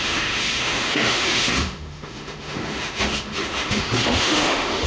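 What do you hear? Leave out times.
A large foam packing insert scrapes and rubs against cardboard as it is lifted out of a big box.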